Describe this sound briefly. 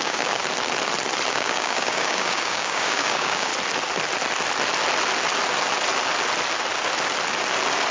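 Heavy downpour: a steady, even rush of rain and running water with no breaks or separate sounds.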